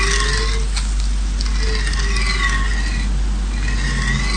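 Linear guide carriage block rolling back and forth along its steel profile rail, a faint whir from the recirculating balls whose pitch rises and falls with each stroke, about two to three strokes. The block glides very smoothly on a rail with almost no scratches.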